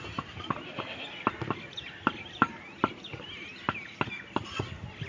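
Outdoor village ambience: a run of irregular sharp taps or clicks, roughly two a second, with small birds chirping high above them.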